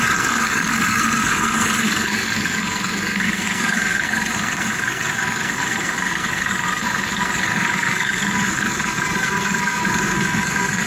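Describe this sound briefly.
The freshly rebuilt diesel engine of a Dodge S56 minibus idling steadily, running again after its fuel pump was overhauled and the fuel system bled.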